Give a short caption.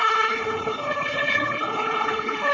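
German fire-service two-tone siren (Martinshorn) alternating steadily between two pitches.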